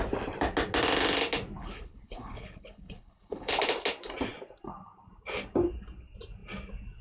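Computer keyboard keys and clicks, in short bursts of rapid key presses followed by a few single clicks spaced out near the end.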